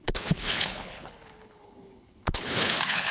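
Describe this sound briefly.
AK-pattern rifle being test-fired in semi-auto.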